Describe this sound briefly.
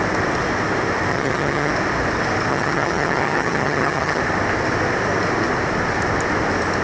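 A steady hiss and rumble of background noise at an even level.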